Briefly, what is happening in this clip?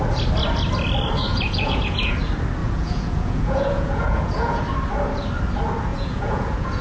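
Birds chirping and calling in the garden trees.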